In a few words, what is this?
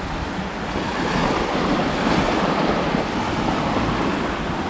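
ocean waves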